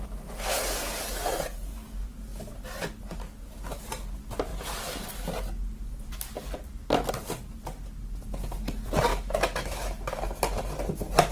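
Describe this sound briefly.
Cardboard box set and its contents being unpacked by hand: sharp taps and knocks as card and items meet a wooden tabletop, with rustling and sliding of card, paper and fabric. A steady low hum runs underneath.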